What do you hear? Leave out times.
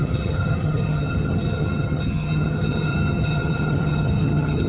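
EMD GP38-2 diesel locomotive's 16-cylinder two-stroke engine running as it rolls slowly past.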